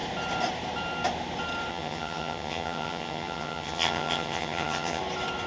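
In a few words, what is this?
crane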